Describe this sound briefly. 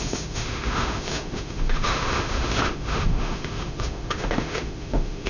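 Masking tape being peeled slowly off thick watercolour paper: faint, irregular crackles of the adhesive letting go.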